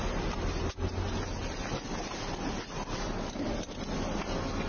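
Steady cabin noise inside a Ford police vehicle with the engine running: a low hum under a hiss. A few brief clicks and rustles come as the body-camera wearer moves, one about a second in.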